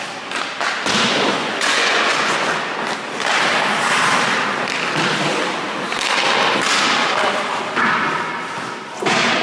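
Ice hockey shots in a rink: about eight sharp cracks of sticks on pucks and pucks thudding off the goalie's pads and the boards, each with a hissing scrape and echo, mixed with skate blades scraping the ice.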